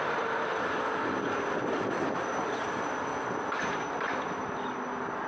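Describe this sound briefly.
Electric tram running past at street level.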